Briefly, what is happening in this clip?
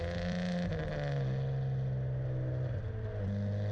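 Ferrari 599 GTB's V12 engine and exhaust under hard acceleration.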